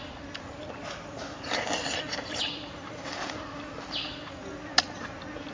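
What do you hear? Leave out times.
Eating sounds: chewing and lip smacks, with a metal spoon clicking and scraping against a small pan, over a steady low background hum.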